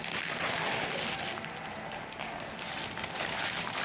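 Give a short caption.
Plastic mailer envelope crinkling and rustling in irregular bursts as it is handled and pulled open by hand.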